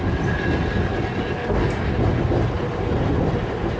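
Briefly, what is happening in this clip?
Myoken Cable funicular car running down its track, heard from inside the car: a steady low rumble of the wheels on the rails, broken by a few sharp knocks spread through the run.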